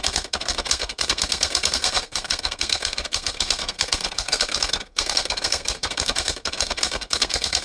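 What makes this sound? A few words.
typewriter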